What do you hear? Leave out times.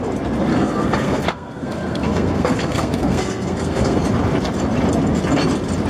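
Narrow-gauge museum train running along its track, heard from aboard a passenger car: a steady rumble of wheels on rails with light clickety-clack from the rail joints.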